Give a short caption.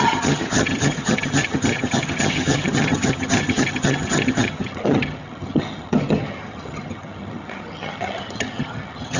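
A carrot being grated on a flat stainless-steel hand grater.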